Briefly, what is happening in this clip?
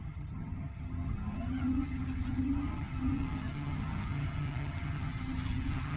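BMW E30's engine revving up and down again and again as the car is driven through snowy bends, over a steady low rumble.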